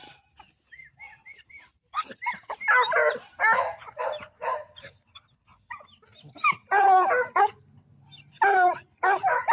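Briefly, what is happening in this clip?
Two excited hunting hounds, a Gascony blue and a griffon, barking and yelping in short runs of wavering calls, eager to be let out to hunt.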